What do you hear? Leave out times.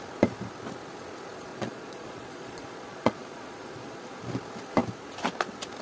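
Steam iron parts, the metal soleplate and its steam-mechanism pieces, being handled and set down.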